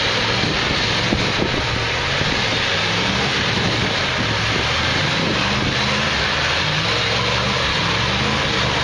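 Dodge pickup's Cummins turbo diesel engine running at low revs, its pitch rising in short repeated revs as the truck drives through a mud hole.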